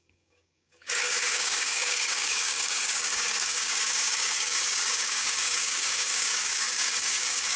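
Braun hand blender with a whisk attachment whipping instant coffee, sugar and water in a plastic beaker. Its motor stops briefly at the start, starts again about half a second in, and then runs steadily, beating the mixture into a fluffy foam.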